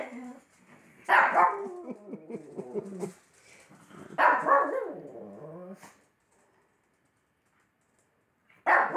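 Shih tzu puppy barking in play, in four bouts of barks with growly, drawn-out tails, the longest lasting about two seconds. A quiet gap of about two seconds comes before the last bout.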